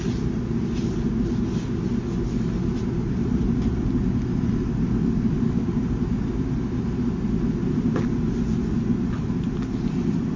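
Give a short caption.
Propane burner under a cast iron disco wok, running with a steady deep rumble. A few faint scrapes and taps come from a paper towel wiping thin coats of oil into the hot wok to season it.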